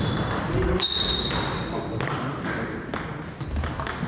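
Table tennis rally: sharp clicks of the celluloid ball against bats and table, with squeaks of sports shoes on the hall floor. The loudest squeaks come at the start, about a second in and near the end.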